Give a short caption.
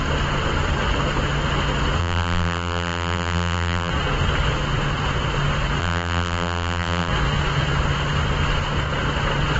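Irrigation main line being flushed: water rushing and splashing steadily out of an open pipe riser onto wet ground, over a steady low rumble.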